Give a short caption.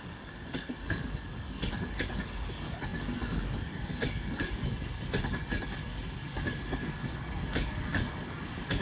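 LNER InterCity 225 train led by a Class 91 electric locomotive passing through.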